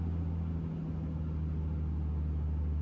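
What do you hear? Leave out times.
Light aircraft's piston engine and propeller droning steadily, heard inside the cockpit.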